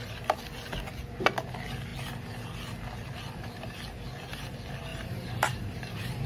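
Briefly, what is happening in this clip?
A metal spoon stirring a thin liquid chocolate gelatin and milk mixture in a stainless steel pot, with occasional sharp clinks as the spoon knocks the side of the pot.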